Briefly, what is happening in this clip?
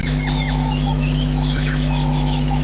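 Bush soundscape at dawn.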